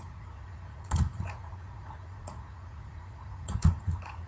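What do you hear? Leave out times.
Computer keyboard typing in short, scattered runs of keystrokes with pauses between them.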